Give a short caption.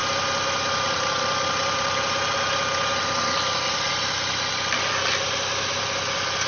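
Mazda RX-8's twin-rotor Renesis rotary engine idling steadily, heard up close in the engine bay, with a steady whine over the idle.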